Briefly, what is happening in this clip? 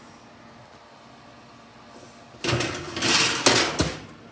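Metal baking sheets and an oven rack being handled: several separate knocks and short scraping clanks.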